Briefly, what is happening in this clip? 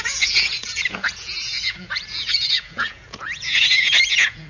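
Long-tailed macaques screaming in a chase and fight.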